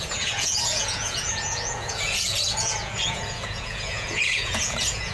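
Many caged small songbirds chirping and twittering together: a busy mix of short, high calls and trills from several birds at once.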